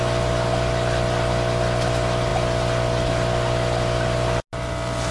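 Steady hum made of several constant tones over a soft hiss, like an electrical or machine drone. About four seconds in it drops out completely for an instant where the recording cuts, then carries on unchanged.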